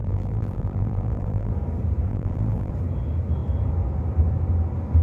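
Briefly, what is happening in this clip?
Inside the cabin of a Tata Bolt hatchback on the move: a steady low rumble of its 1.2-litre petrol engine and tyres.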